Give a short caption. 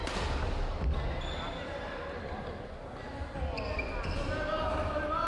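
Badminton play echoing in a gymnasium: many sharp racket strikes and footfalls on the hardwood court, with voices in the background.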